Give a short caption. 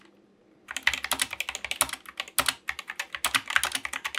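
Fast, steady typing on a compact mechanical keyboard fitted with stock Gateron optical red switches: a continuous clatter of keystrokes.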